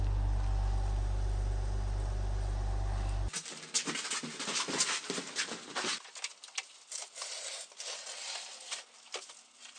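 An Audi Q7 SUV's engine idling close by, a steady low rumble that stops abruptly about three and a half seconds in. Then crackling and rustling of a roll of brown paper being unrolled and spread over paving stones.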